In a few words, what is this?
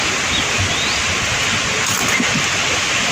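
bird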